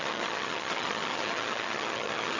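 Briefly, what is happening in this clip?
R160 New York City subway train standing in the station, giving off a steady hum over an even rushing noise.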